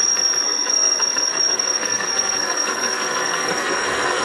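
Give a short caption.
Metal lathe running steadily with a high, even whine, turning a bar of 4140 annealed tool steel.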